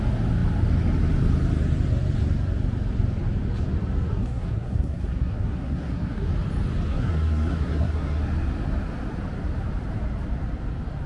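City road traffic: a low engine rumble from passing vehicles, loudest at the start and slowly fading, with a brief swell about two-thirds of the way through.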